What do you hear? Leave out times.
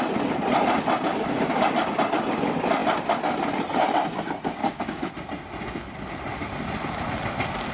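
Express train passenger coaches rushing past at speed, wheels clattering rapidly over the rail joints.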